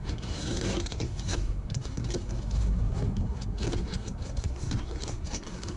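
Box cutter slicing along a corrugated cardboard box, with the cardboard crackling and scraping and a scatter of small clicks and a couple of sharper knocks, over a low rumble.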